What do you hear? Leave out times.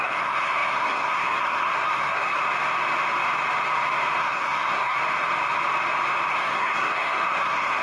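Heat gun running on its cool setting, a steady even blower hiss.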